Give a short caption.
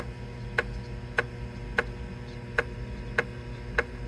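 USB 3.5-inch floppy drive ticking faintly as it accesses a disk.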